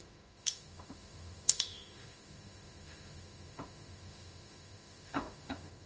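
Black mustard seeds popping in hot oil as a tempering: a handful of sharp, separate pops a second or so apart, the loudest a little under two seconds in, over a faint steady hiss.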